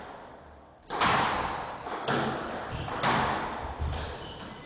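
A ricochet rally: four sharp hits of the ball by racquets and against the court walls, about a second apart, each echoing in the enclosed court.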